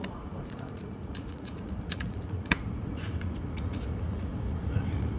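Light, scattered clicks and taps of small steel lock parts (springs, hub and levers) being handled and seated in a mortise lock's metal case.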